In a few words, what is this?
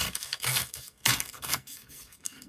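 paper tearing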